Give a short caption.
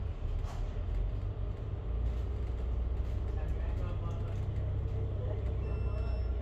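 Cabin noise aboard an Alexander Dennis Enviro500 double-decker bus on the move: a steady engine and road rumble with rattles and clicks from the bodywork.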